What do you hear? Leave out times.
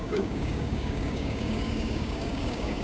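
City street ambience: a steady low rumble of traffic with faint scattered voices.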